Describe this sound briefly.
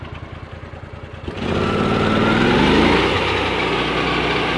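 Portable Lucas circular-blade sawmill driven by a Kohler Command PRO engine.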